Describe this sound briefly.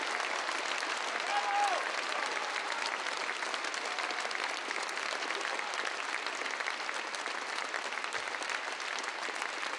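Theatre audience applauding steadily after a ballet pas de deux, with a few voices calling out over the clapping now and then.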